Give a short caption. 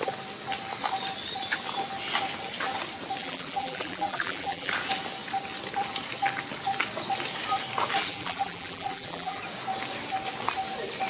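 Steady high-pitched insect chorus.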